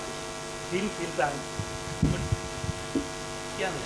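Steady electrical mains hum from the sound system. About two seconds in there is a sharp knock and then a smaller one, typical of a microphone being handled, with faint murmured voices in the room.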